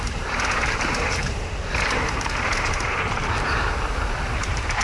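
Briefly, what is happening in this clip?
Wind buffeting the microphone over a steady rushing noise, with a heavy low rumble that rises and falls throughout.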